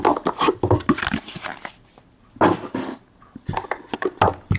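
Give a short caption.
Plastic wrap and cardboard packaging on a sealed trading-card box being torn and crinkled as the box is unwrapped and opened. The rustling comes in irregular bursts.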